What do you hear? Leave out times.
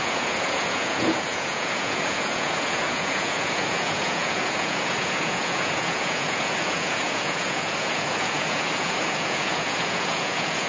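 Heavy rain falling steadily.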